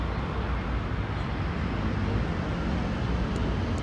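Steady low rumble and hiss of harbourside ambience by a large moored cruise ship.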